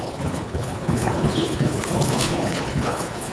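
American Quarter Horse gelding's hoofbeats loping on soft arena dirt, growing louder and peaking about halfway through, then easing as the horse goes into a sliding stop.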